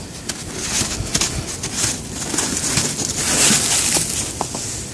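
Soft crunching and patting of snow with scattered light clicks, as a cat steps and paws about in the snow on a car.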